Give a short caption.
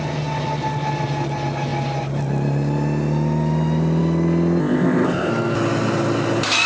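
Classic Mini's engine running on the road, rising in pitch as it pulls away and later holding a steady cruising note.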